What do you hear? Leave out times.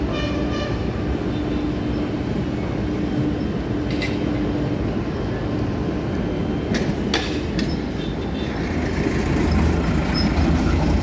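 Dockside cargo-handling machinery, a ship's deck crane winches and trucks' diesel engines, running as a steady mechanical drone.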